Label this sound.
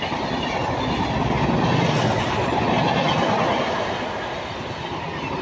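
passenger train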